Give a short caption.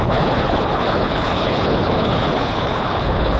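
Airflow buffeting the microphone of a camera mounted on a paraglider harness in flight: a loud, steady rush of wind noise.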